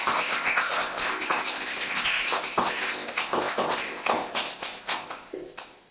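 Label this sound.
applause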